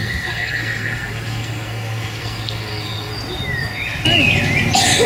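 A Przewalski's horse whinnying, a wavering high call that comes strongest about four seconds in. A brief loud knock or rustle follows near the end.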